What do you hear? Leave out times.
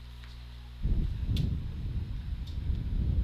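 Wind buffeting the microphone in three low gusts over a steady low hum.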